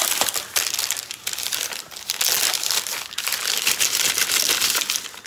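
Snack packaging crinkling and rustling as it is handled, in irregular crackles that come and go.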